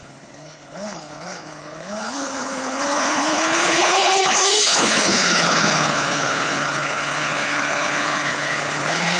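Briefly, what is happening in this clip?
Kyosho Mad Armour radio-controlled monster truck's small engine revving up and down over and over as the truck is driven, fading and swelling with distance.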